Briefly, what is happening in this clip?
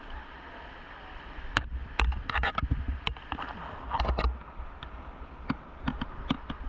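Fast, high river water rushing around a kayak.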